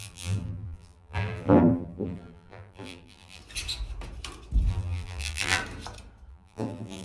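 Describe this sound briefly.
A long knife blade sawing through sprayed foam insulation in a run of irregular rasping, scraping strokes.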